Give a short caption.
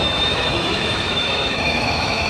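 Steady high-pitched whine of small electric motors and gears on RC model vehicles, several tones held over a constant rushing noise.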